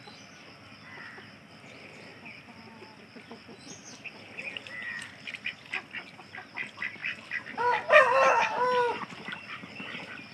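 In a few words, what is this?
duck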